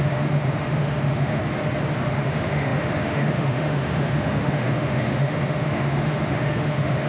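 Steady, loud drone of a crystal glassworks floor, with furnaces and extraction fans running under a strong, even low hum.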